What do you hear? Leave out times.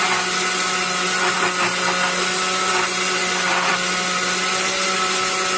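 Countertop blender motor running steadily, mixing a thick cake batter of Coca-Cola, butter and sugar while flour is spooned in. Faint light clicks come and go over it.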